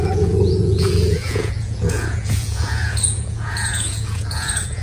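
Animal calls: one held, whine-like cry lasting about a second and a half, then a string of about five short, harsh calls spread over the next few seconds.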